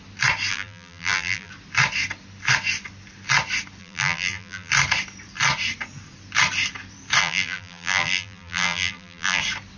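Kitchen knife chopping fresh dill on a wooden cutting board: a steady rhythm of short cuts, about three every two seconds, each blade stroke knocking onto the wood.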